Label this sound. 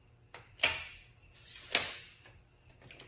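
tape measure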